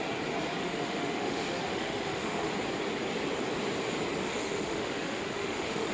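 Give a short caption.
Moscow Metro 81-760A/761A/763A 'Oka' train moving through a station along the platform: a loud, steady rumble of wheels and running gear.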